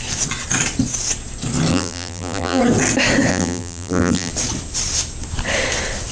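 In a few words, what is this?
puppy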